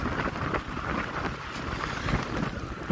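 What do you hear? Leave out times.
Wind buffeting the microphone of a motorcycle-mounted camera as the bike rides along, with the engine and tyre noise underneath. A steady, even rush with no distinct events.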